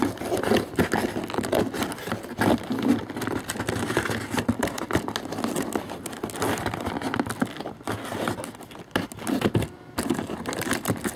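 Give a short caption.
Cardboard toy packaging and plastic being torn and crinkled by hand: a long run of rips and crackles.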